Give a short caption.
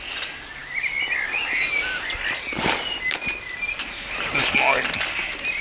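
Close handling noise of rocks and a plastic bag.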